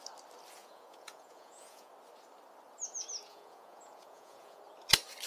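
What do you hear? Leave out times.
Thin branches being trimmed and handled: scattered sharp snaps and clicks.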